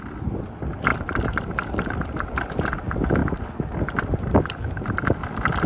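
Bicycle rolling over a rough concrete deck, its parts rattling and clicking over the surface.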